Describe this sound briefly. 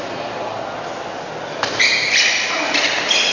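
Table tennis rallies: the celluloid ball clicking sharply off bats and table, over a steady murmur of crowd voices.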